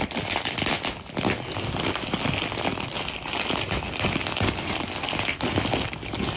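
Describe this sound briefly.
Shiny plastic mailing bag crinkling and crackling as hands grip and pull at it to open it. The crackles come in a continuous rush.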